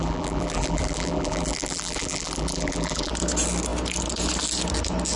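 Crinkling and tearing of a Pokémon booster pack's foil wrapper being handled and ripped open: a dense run of sharp crackles and rustles, busiest about two seconds in and again near the end.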